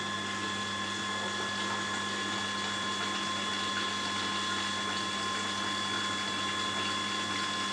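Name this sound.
pump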